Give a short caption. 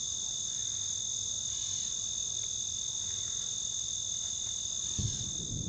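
Insects trilling steadily at a high pitch.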